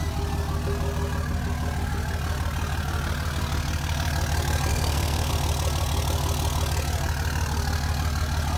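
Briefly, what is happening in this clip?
Third-generation Dodge Ram pickup's engine idling steadily, with an even, fast pulse throughout.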